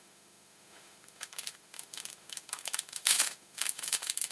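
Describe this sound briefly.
A football trading card booster pack being torn open by hand.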